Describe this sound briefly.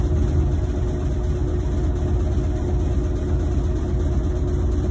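Whirlpool WTW5010LW top-loading washing machine running a cycle.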